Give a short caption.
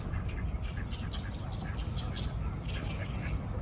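Ducks and geese calling, many short quacks and chirps scattered throughout, over a steady low background rumble.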